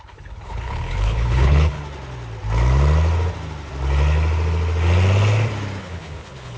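An engine revved up three times, its pitch climbing and dropping back after each burst. The third rev is held the longest.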